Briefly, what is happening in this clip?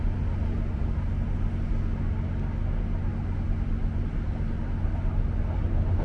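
Interior running noise of a British Rail Class 769 train in motion: a steady low hum with rumble underneath.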